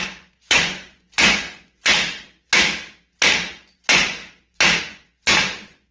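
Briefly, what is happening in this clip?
Hammer blows on a steel socket seated against a wheel bearing race in the hub, driving the race out.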